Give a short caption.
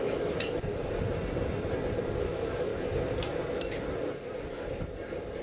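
Hammer blows ringing on a tool held against hot steel on an anvil.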